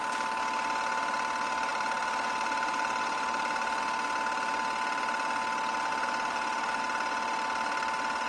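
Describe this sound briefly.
8mm film projector running, a steady mechanical whir with a constant high whine and a few faint ticks.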